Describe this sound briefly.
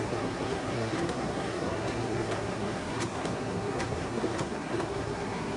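Steady cockpit noise of a Boeing 727-200 on final approach with gear and flaps down: rushing airflow and engine noise.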